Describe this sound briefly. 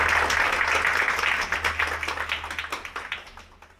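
Audience applauding. It starts suddenly, holds steady.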